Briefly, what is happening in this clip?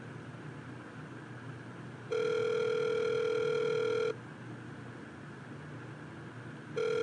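A sound-module board's small speaker plays a recorded telephone ringing-out tone.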